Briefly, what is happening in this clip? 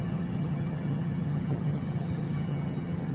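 Interior ride noise of an X10 electric commuter train running steadily at speed: a continuous low rumble with several held humming tones over it.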